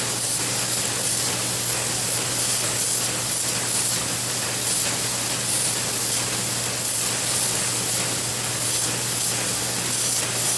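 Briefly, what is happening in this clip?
Pencil painting machine running steadily: an even hiss over a low hum.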